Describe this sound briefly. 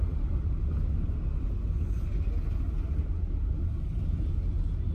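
Steady low engine and road rumble heard from inside a moving vehicle in slow town traffic.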